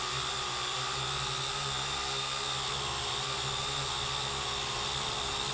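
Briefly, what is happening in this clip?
Quadcopter drone's electric motors and propellers whining steadily, heard close up from the drone's own camera.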